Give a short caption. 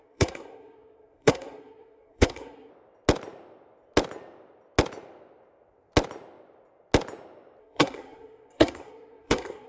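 FN FNC rifle in 5.56×45 mm NATO fired semi-automatically.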